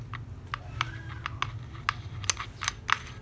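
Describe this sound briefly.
Irregular light metallic clicks and ticks as the serrated flange of a TOTAL TG10710026 angle grinder is handled and fitted onto the gear head's spindle, over a steady low hum.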